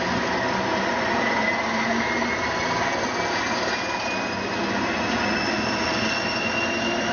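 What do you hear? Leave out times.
Northern Ireland Railways 'Thumper' diesel-electric multiple unit pulling away, heard from an open carriage window. A steady engine and running noise lies under a whine that rises slowly and evenly in pitch as the train gathers speed.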